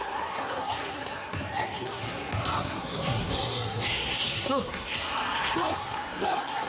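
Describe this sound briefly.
Basketball dribbled on a hardwood gym floor during play, with players' voices and calls in the hall.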